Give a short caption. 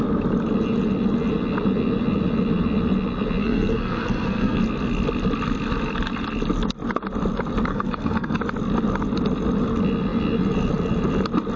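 Child's mountain bike riding fast over a dirt forest trail, heard from a camera fixed to the bike: a steady, loud rumble of tyres and rattling of the frame and mount.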